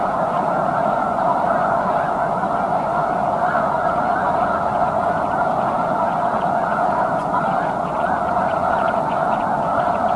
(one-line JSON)
{"title": "Bosque Del Apache Wildlife Refuge, New Mexico - Sandhill Cranes and Geese at Bosque Del Apache Refuge in New Mexico", "date": "2019-01-20 16:00:00", "description": "Wildlife refuge with 1000's of sandhill cranes and geese stopping by these ponds during their winter migrations. Recorded on a Zoom handheld.", "latitude": "33.80", "longitude": "-106.88", "altitude": "1371", "timezone": "America/Denver"}